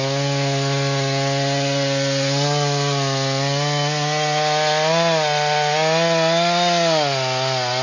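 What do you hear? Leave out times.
Two-stroke chainsaw cutting into a large standing tree trunk to fell it, the engine's pitch rising and sagging as it works under load.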